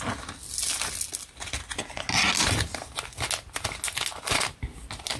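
Small plastic bags of diamond-painting drills crinkling as they are handled and opened: a run of short, irregular crackles, the loudest about two and a half seconds in.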